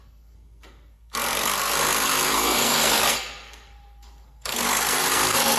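Power impact wrench running in the rear-rack mounting bolts on an ATV frame, in two bursts of about two seconds each: the first about one and a half seconds in, the second near the end.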